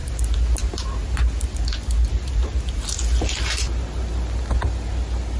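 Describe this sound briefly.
Food-prep handling noises: scattered small clicks and crinkles as sliced red onion is laid on a pita.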